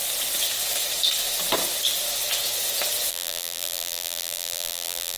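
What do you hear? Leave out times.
Poplar fieldcap mushrooms frying in hot cooking oil in a nonstick pan, a steady sizzle.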